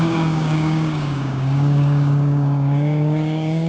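Engine of a classic Lada sedan running hard as it slides sideways on an ice track; the revs dip about a second in, then climb steadily.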